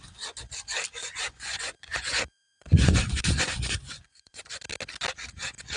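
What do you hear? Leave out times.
Dry cut branches and brush rustling and scraping as they are dragged and shifted over rocky ground, in irregular stretches with short pauses.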